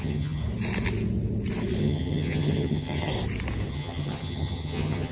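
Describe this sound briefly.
Footsteps on dry pine needles and fallen leaves, crunching at an uneven pace.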